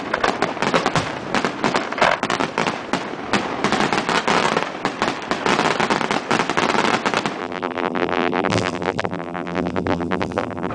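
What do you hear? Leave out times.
Daytime aerial firework salute (an Italian 'diana').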